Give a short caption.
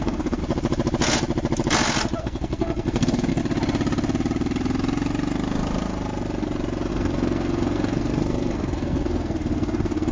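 Quad bike (ATV) engine running steadily while riding along a street.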